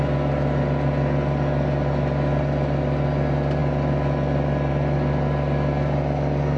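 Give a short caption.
Kubota BX24 compact tractor's three-cylinder diesel engine running steadily under load while driving a flail mower through grass.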